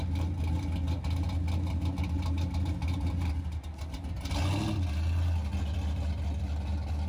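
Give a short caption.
Edelbrock-built 383 stroker V8 of an off-road pre-runner truck running with a steady pulsing exhaust note.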